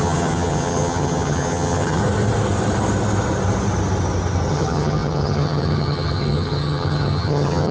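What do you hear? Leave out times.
Polaris side-by-side UTV's gasoline engine running while driving, its pitch shifting with the throttle.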